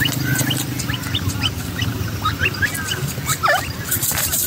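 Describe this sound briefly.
Francolins calling: short, sharp chirps scattered through.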